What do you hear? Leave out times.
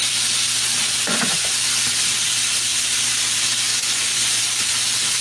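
Sausage links frying in a pan, a steady even sizzle.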